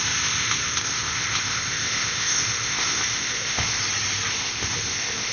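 Sauce sizzling in a hot frying pan of oil and garlic as it comes to the boil, an even hiss with a few faint clicks.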